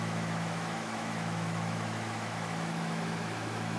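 Cabin drone of a Cessna 310Q's twin piston engines and propellers in cruise: a steady low hum over a constant hiss, heard from inside the cockpit.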